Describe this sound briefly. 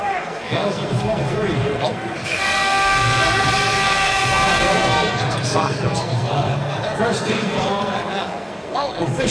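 Arena game sound from a college basketball game.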